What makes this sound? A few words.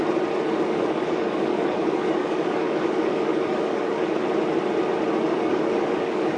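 diesel locomotive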